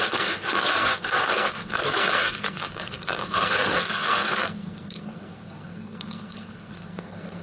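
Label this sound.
plastic packaging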